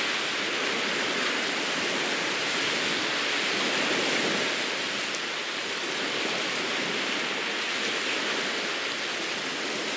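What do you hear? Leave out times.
Ocean surf washing onto a beach.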